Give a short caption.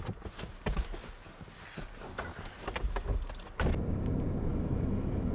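A few scattered clicks and knocks.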